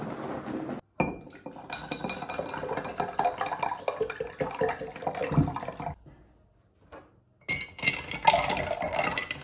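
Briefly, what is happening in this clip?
Liquid poured over ice cubes in a large glass jar, with the ice clinking against the glass.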